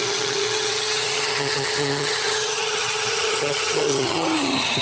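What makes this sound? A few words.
electric motor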